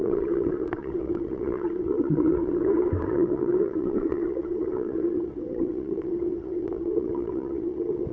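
Muffled underwater sound picked up by a submerged camera: a steady low hum with scattered clicks.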